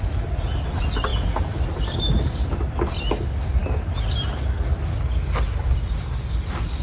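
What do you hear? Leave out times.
Rotomolded plastic kayak hull creaking and knocking against the roof rack and side-loader bar as it is tipped off a car roof, in scattered clicks and creaks over a steady low rumble.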